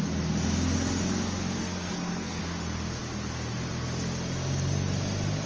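Domestic cat purring close to the microphone: a steady low rumble.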